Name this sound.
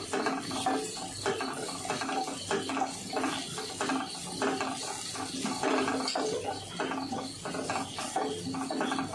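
spatula stirring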